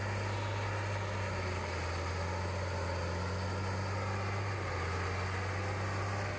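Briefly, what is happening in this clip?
Komatsu D53P crawler bulldozer's diesel engine running with a steady low drone.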